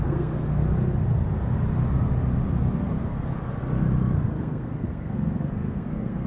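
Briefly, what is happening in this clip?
Street traffic: cars and motor scooters passing close by with engine and tyre rumble, swelling louder several times as vehicles go past.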